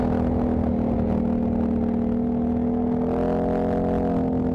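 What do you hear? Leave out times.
Engine of the camera-carrying trail vehicle running loud and steady at cruising speed.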